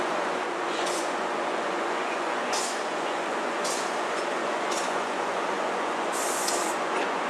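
Amtrak Superliner bilevel passenger cars rolling slowly past, a steady rumbling noise with short hisses about once a second and a longer one about six and a half seconds in.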